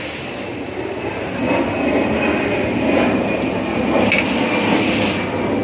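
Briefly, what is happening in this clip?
Water spraying from a garden hose's brass nozzle and splashing onto potted plants and paving.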